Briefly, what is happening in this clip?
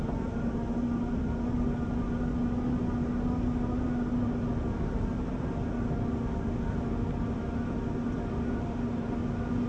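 Electric bike motor whining at a steady pitch over a continuous low rushing noise.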